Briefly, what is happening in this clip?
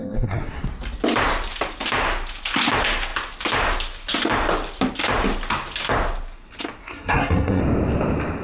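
Hammer blows knocking old bricks and crumbly mortar out of a brick wall by hand, in a run of sharp, irregular knocks, with loose bricks and rubble clattering down.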